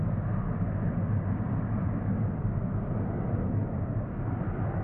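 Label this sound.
jet aircraft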